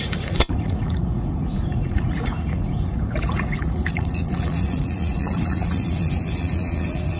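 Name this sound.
water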